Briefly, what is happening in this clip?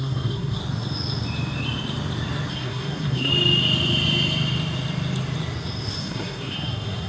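Forest ambience.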